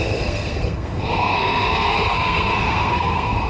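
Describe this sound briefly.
A person breathing slowly and audibly, in three long, soft breaths.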